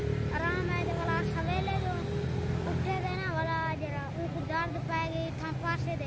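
A boy talking in Saraiki, with a steady low rumble beneath his voice.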